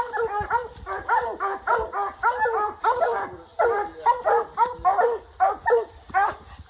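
Several coonhounds barking treed at a raccoon up a tree, a rapid run of overlapping chop barks, several a second without a break. It is the tree bark that tells the hunter the coon is treed.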